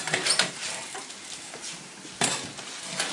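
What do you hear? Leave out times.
A handful of scattered knocks and thumps over a low rustling.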